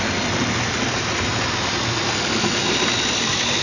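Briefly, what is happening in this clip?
HO-scale model steam train running along the layout track: a steady rolling and motor noise with a high hiss.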